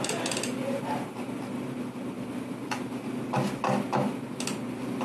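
Scattered light computer clicks: a pair near the start and a quick run of four or five around three and a half seconds in, over a faint steady hum.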